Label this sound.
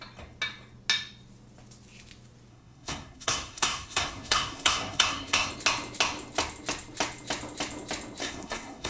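hammer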